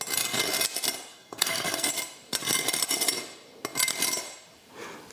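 A knife sawing through the crisp, blistered crackling of roast pork belly, crunching loudly in four long strokes with short pauses between them.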